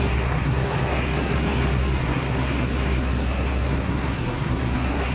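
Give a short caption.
Heavy rain pouring down in a thunderstorm.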